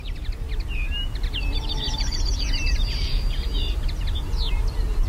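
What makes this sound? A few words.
birds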